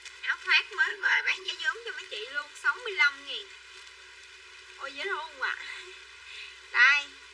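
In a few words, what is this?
plastic bag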